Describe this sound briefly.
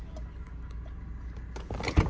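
Wind buffeting the microphone with handling knocks as someone gets into a car.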